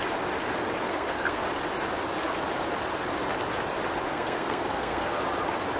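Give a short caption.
Steady rain falling: an even hiss with many sharp, close drop ticks scattered through it.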